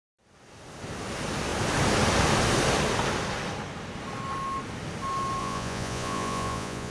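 Ocean surf fading in out of silence, a steady wash of breaking waves. About halfway through, a high beep starts repeating about once a second, four times.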